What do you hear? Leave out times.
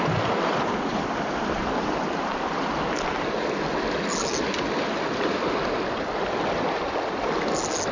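Fast, shallow mountain river rushing over rocks, a steady noise.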